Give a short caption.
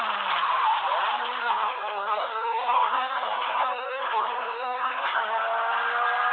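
Rally car engine at full revs as the car comes through.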